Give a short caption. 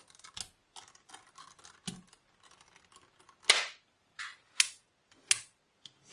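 Small magnetic balls clicking as slabs and strands of them snap together, in sharp separate clicks.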